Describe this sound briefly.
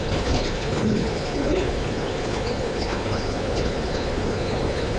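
Birds chirping over a steady outdoor hiss, a string of short, quick, high falling chirps.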